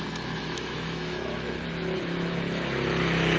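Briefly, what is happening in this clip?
A small motor scooter's engine pulls away and fades into the distance.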